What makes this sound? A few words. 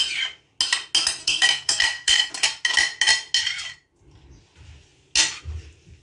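cutlery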